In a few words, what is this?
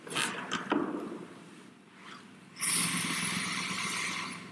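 breathing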